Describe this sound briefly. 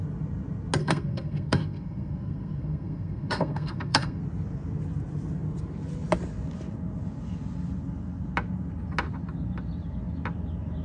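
Sharp metallic clicks and taps from hand tools and small bolts being handled on a scooter's final drive case.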